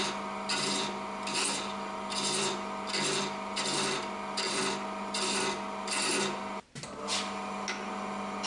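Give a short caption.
Wood lathe motor running with a steady hum while a hand-held male thread chaser scrapes threads into a spinning apricot-wood tenon.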